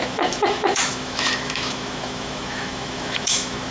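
A baby smacking his lips over a mouthful of tart applesauce: a quick run of short wet smacks in the first second, a couple more shortly after, and one more near the end.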